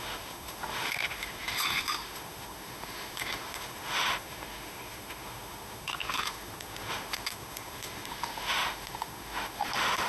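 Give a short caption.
Irregular sharp clinks and clicks of small metal and glass pieces being handled, with a few short rustles: a metal tea ball and a small glass jar of tea being opened, filled and closed.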